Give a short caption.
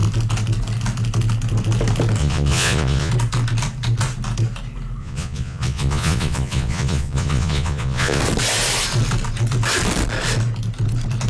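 Pizza cutter run back and forth across a bare wooden pizza peel in quick strokes, making rapid clicking and scraping. A steady low hum starts suddenly at the outset and runs underneath.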